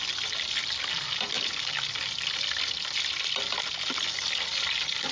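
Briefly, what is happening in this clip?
Pakoras deep-frying in hot oil in a stainless steel pot: a steady sizzle, with metal utensils scraping and knocking against the pot a few times.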